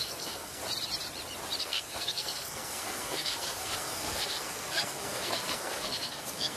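Busy breeding colony of terns and pied avocets calling: many short, high calls overlapping over a steady hiss.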